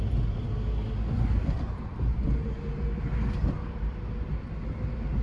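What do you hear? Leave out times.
Scion tC's 2.4-litre four-cylinder engine and road noise heard inside the cabin as the car pulls away from a stop, a loud, uneven low rumble.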